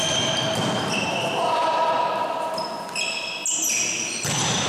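Volleyball rally in an echoing sports hall: the ball is struck hard once at the start and again about four and a half seconds in, with sneakers squeaking on the wooden court and players shouting in between.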